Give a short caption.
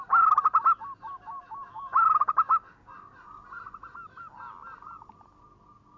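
Zebra dove (perkutut) singing loudly: repeated phrases of rapid staccato cooing notes, each opened by a lower note.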